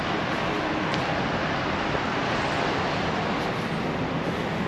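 A vehicle engine running steadily, a low hum under an even rumble.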